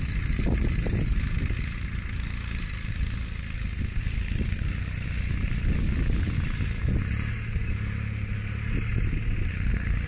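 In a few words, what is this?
tractor engine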